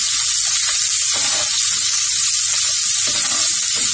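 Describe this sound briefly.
Diced red onion, just added to hot oil, sizzling in a frying pan as a steady high hiss. Now and then a spatula stirring it gives a short scrape or tap.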